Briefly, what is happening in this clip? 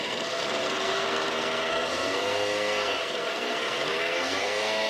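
1987 Johnson 6 hp two-stroke outboard motor pushing the boat at speed on a test run after a carburettor swap to cure bogging.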